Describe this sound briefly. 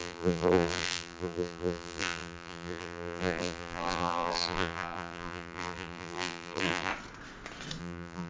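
Hands handling a cardboard trading-card box and hard plastic card cases on a table mat: a string of irregular clicks and knocks.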